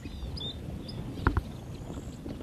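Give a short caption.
A flock of small grass finches, Gouldian finches among them, giving many short, high chirps and twitters over a steady low background rumble.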